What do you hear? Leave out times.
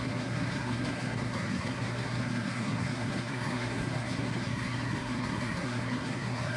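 Polaroid Polarvision player running: a steady, even motor hum with a low drone and a few fainter higher tones, unchanging throughout.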